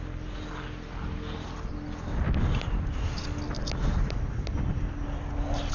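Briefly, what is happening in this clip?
A tennis serve on a hard court: a few faint taps as the ball is bounced.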